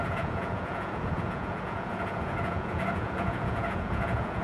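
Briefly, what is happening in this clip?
Berlin S-Bahn class 485 electric train heard from inside while running at speed: wheels rumbling on the rails with clicking of rail joints.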